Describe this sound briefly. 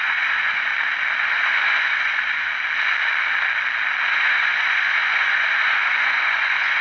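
Steady static hiss from a 1967 Zenith Royal 51 transistor radio's speaker.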